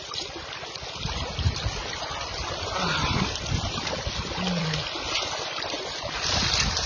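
Shallow stream water running and splashing over rocks, stirred by a man's legs and hands in the current.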